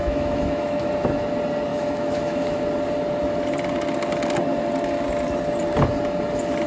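Steady mechanical hum with a constant tone, while the ATV's steering is turned from side to side, working the newly fitted steering damper in and out. There is a light knock about half a second in and a louder thump about five and a half seconds in.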